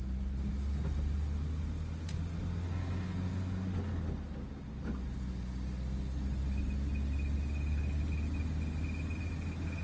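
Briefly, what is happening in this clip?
Cabin sound of a 1987 Land Rover Defender 90 on the move.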